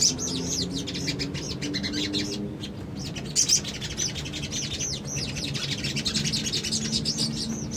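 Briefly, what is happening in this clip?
Brown-throated sunbirds (sogok ontong) calling.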